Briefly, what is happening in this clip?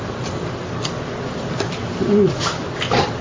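Close-miked chewing of crispy fried chicken: wet mouth clicks and small crunches at irregular moments.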